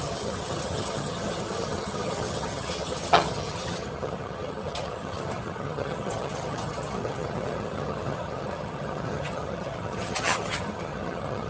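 Water running from a kitchen tap, shut off about three and a half seconds in with a sharp knock; afterwards a low steady background with a brief clatter near the end.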